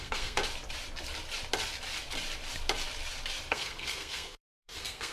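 Spatula stirring and scraping dried red chillies in a non-stick kadai as they dry-roast, its strokes repeating about twice a second. The sound cuts out for a moment near the end.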